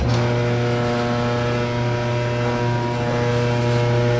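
An electric machine motor switches on with a sharp click and then runs with a loud, steady hum.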